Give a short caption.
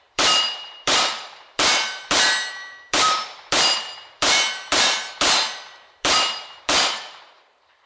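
CZ 75 P-01 9mm pistol firing two strings of about fourteen shots each.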